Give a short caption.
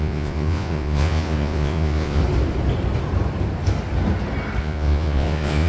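Bumper cars running over a metal-plated floor: a steady, loud rumble of wheels on the plates, with occasional sharp clicks and knocks.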